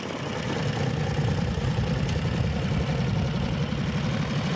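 Vintage motorcycle engine running with a loud, steady, rough note as the bike rolls in and settles to idle.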